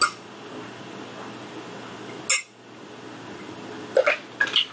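A person gulping a drink from a plastic cup close to the microphone. There is a sharp swallow about two and a half seconds in, then a quick run of swallows near the end, over a faint steady hum.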